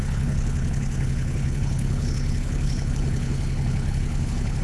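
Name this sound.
car engine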